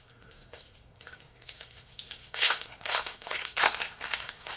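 Crinkling of a trading-card pack's foil wrapper being opened and handled: a string of rustling crackles, faint at first and louder from about two and a half seconds in.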